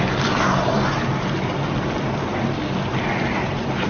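Thick liver and coconut-milk gravy sizzling and bubbling as it reduces in a hot nonstick frying pan, stirred with a spatula that scrapes and taps against the pan a few times.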